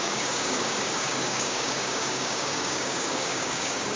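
Heavy rain falling steadily: a loud, dense, even hiss of rain on the ground and the surfaces around.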